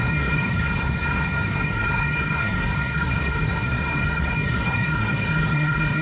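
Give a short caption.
Freight train of open-top coal cars rolling steadily past, a continuous low rumble of wheels on rail. A steady high-pitched whine holds unchanged over it.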